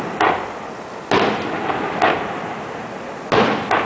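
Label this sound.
fireworks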